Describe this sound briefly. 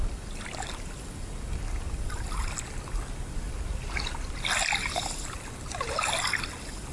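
Small ocean waves washing onto a beach.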